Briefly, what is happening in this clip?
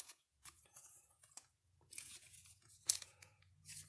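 Trading card pack wrappers tearing open and cards being handled: a string of short, irregular rips and rustles with a few sharp snaps.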